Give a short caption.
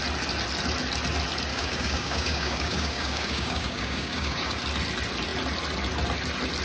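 Bathtub faucet running, water pouring from the spout into the tub in a steady stream.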